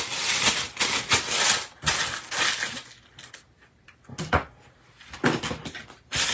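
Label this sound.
plastic bag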